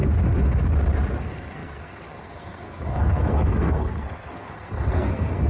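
Tyre and road noise inside the cabin of a Jaguar I-Pace electric SUV driving at speed, with no engine sound. The low rumble swells and fades twice.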